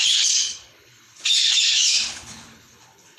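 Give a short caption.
Caged white Indian ringneck parakeets squawking.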